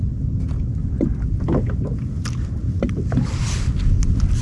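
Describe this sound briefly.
Low rumble of water and wind around a fishing kayak, with scattered light knocks on the hull.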